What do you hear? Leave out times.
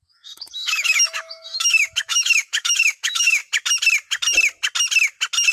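Grey francolin (desi teetar) hen calling.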